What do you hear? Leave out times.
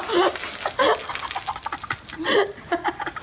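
Diet Coke fizzing and spraying as Mentos are dropped in.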